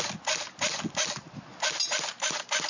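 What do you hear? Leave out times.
AK-pattern airsoft electric rifle firing on semi-auto.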